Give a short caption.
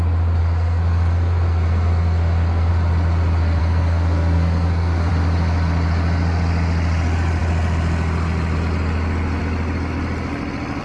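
International Harvester 5088 tractor's 7.1-litre turbocharged six-cylinder diesel engine running steadily under load while pulling a five-bottom moldboard plow.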